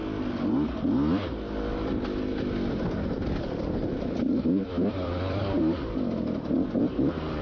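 Dirt bike engine heard from the rider's helmet camera, revving up and down in repeated throttle bursts, its pitch rising and falling every second or so.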